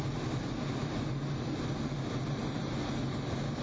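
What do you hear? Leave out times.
Steady in-flight cockpit noise of a MiG-29 fighter, a loud rumble from its twin jet engines and airflow.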